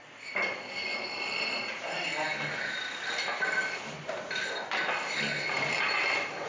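Metal clinks and knocks of firefighters' hand tools and air-pack gear as they crawl across a concrete floor, with a steady high tone underneath.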